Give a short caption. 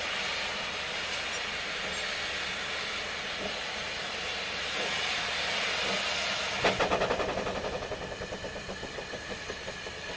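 Narrow-gauge Hunslet saddle-tank steam locomotive Blanche, hissing steadily from its open cylinder drain cocks.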